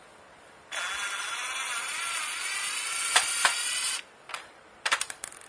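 Plastic housing of a Daewoo microwave oven's control panel scraping across a tiled floor: a wavering squeal lasting about three seconds. A few sharp clicks and knocks follow as the panel is handled.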